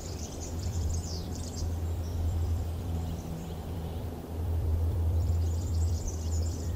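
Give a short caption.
Birds chirping in short high bursts over a low steady hum.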